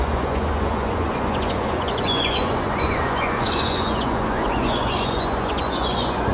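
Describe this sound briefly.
Small songbirds chirping and twittering throughout.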